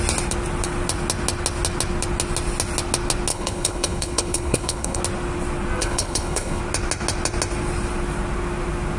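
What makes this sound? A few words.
windscreen repair tool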